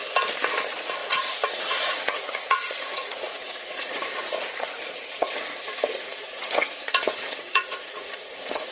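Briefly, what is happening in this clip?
Goat meat and tomatoes sizzling in a metal pot while a wooden spatula stirs and scrapes against the pot's sides.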